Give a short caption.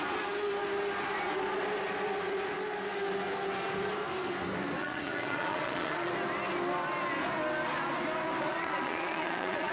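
Several Mod Lite dirt-track race cars running together around the oval. Their engines overlap, each one's pitch slowly rising and falling as they circle.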